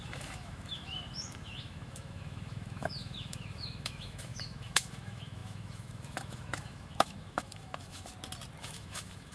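A small wood fire crackling with scattered sharp pops, the loudest about halfway through and again a couple of seconds later. A bird gives short falling chirps in the first half, over a steady low background rumble.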